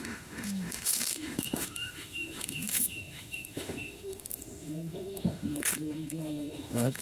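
Handling of a plastic strawberry-shaped candy case: sharp plastic clicks as it is opened and small hard candies clicking as they tip into a palm. A bird chirps a quick run of short high notes between about one and a half and three and a half seconds in, and a faint voice murmurs.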